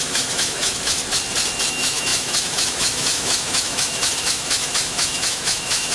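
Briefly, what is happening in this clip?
CT-9914 left-handed wicketer, a plastic bag-making machine, running steadily with clear film feeding through its rollers. Its cycling mechanism makes a rapid, even, repeating clatter.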